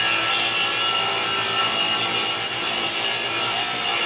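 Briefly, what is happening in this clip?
Table saw ripping a long wooden board along the fence, the blade cutting with a steady whine.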